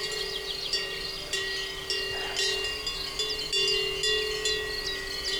Tolmin, Slovenia - Cows with bells passing.
A shepherd chases cows to a nearby meadow. Lom Uši pro, MixPre II
Slovenija, June 2022